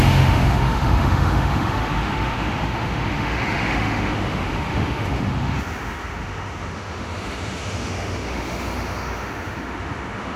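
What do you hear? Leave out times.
Road traffic going by steadily.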